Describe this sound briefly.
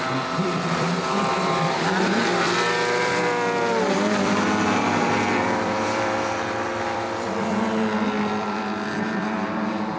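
Engines and propellers of several radio-controlled 3D aerobatic model planes flying together.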